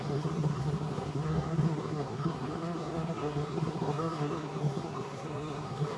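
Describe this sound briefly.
A river cruise boat's engine running steadily under way, a constant drone with a steady hum, heard from aboard the boat.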